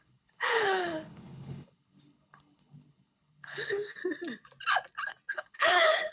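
A woman laughing: a drawn-out, falling, breathy laugh about a second in, short vocal bursts in the middle, and a louder laugh near the end.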